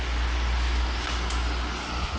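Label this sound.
wall fan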